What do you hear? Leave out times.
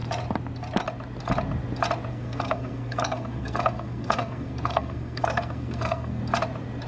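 Homemade magnet motor running.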